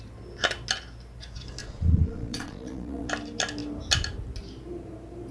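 Light scattered clicks and taps of a knife tip against a thin aluminium plate and its small brass burner nozzles as putty is pressed in around them, with a brief low hum about one and a half seconds in.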